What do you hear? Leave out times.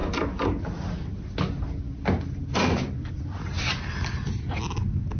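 Footsteps and scattered knocks and thuds in a small tiled room.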